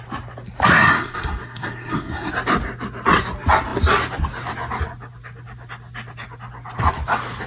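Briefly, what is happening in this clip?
An Alaskan Malamute and a Newfoundland puppy panting and huffing in irregular clusters as they play-wrestle.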